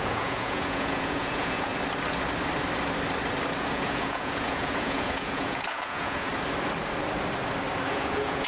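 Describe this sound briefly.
Fire-service ambulance's engine running steadily, with a few scattered knocks and clicks.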